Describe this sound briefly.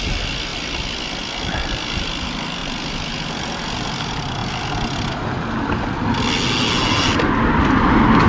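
Wind rumbling on the microphone over tyre and road noise from a road bike ridden along a street.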